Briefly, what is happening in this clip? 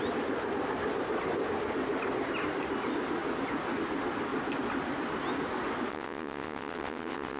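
Royal Scot No. 46100, a three-cylinder steam locomotive, working steadily uphill with its train: a continuous dense exhaust and running noise, with birds chirping over it.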